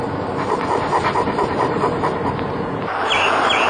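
German Shepherd panting, a quick run of short breaths. About three seconds in, the sound gives way to an outdoor background with a few short, high, falling bird chirps.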